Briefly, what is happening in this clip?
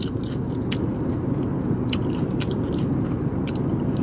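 Someone chewing food.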